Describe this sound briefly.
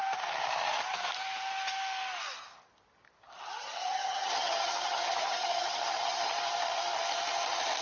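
Oregon battery-powered chainsaw cutting branches: a steady motor whine that sags each time the chain bites into wood.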